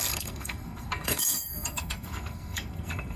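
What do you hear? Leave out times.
Ratchet wrench with a 17 mm socket clicking in short runs as it undoes the front brake caliper bracket bolts.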